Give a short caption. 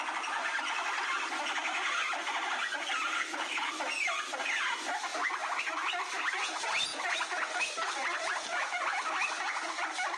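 Guinea pigs squeaking.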